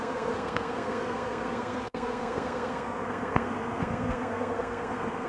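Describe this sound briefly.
Steady, dense buzzing of a mass of honey bees flying and fighting around a hive under a robbing attack.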